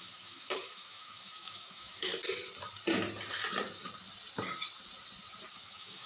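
Cubed red pumpkin frying in a steel kadhai: a steady sizzle, with a few short clicks and pops scattered through it.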